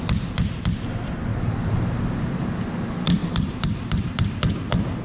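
Small nails being tapped in with a light hammer through a plywood gusset plate into the wooden strips of an aircraft rib, the nail held in needle-nose pliers. Four quick taps at the start, a pause, then a run of about seven taps about a second and a half long, roughly three or four a second.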